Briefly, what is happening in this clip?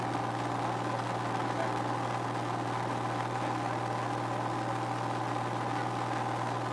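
Piston engine and propeller of a single-engine light aircraft running with a steady drone, heard from inside the cockpit.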